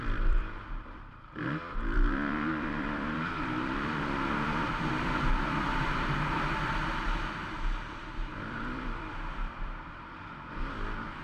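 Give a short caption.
Stock 2014 Honda CRF450 single-cylinder four-stroke motocross engine being ridden hard, revving up and dropping off again and again as the throttle is opened and closed through corners and straights.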